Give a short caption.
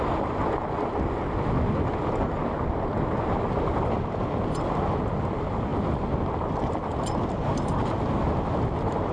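Steady wind rushing over the action camera's microphone at downhill speed, mixed with the rolling hum of a fat bike's wide tyres on gravel, with a few faint ticks.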